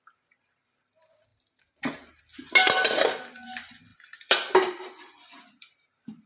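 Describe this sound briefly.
Steel kitchen vessels clinking.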